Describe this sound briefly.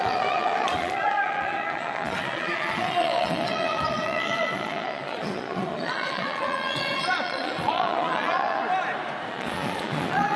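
A basketball bouncing on a hardwood gym floor, with many short knocks, among the steady talk and calls of players and spectators, echoing in the hall.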